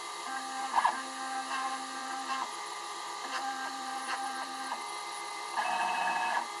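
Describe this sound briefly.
Stepper motors of a mini CNC laser cutter whining through short moves as the head traces small stencil openings.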